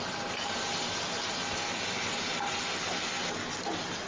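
Paneer cubes slow-frying in a little oil in a non-stick kadhai, a steady sizzle with a couple of faint clicks.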